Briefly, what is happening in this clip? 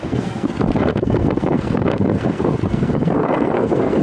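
Hitachi EX75US-5 excavator's diesel engine running while the boom, arm and bucket are worked, rising in loud surges under hydraulic load between steadier, quieter stretches, with clanking and rattling from the working machine.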